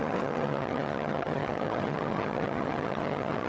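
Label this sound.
knife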